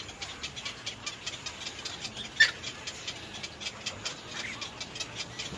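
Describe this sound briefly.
Birds chattering and chirping rapidly and steadily.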